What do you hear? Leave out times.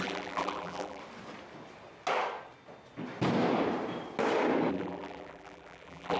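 Pitched baseballs smacking into catchers' mitts in a large indoor hall: about nine sharp pops at uneven intervals, each with a long echo.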